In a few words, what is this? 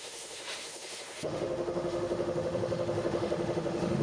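factory machinery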